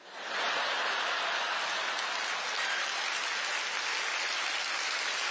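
Large audience laughing and applauding. The sound swells up within the first half second and then holds steady.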